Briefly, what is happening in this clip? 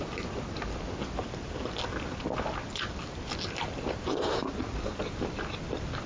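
Close-miked chewing and biting of pork hock kare-kare and rice: irregular sharp wet clicks and short mouth sounds.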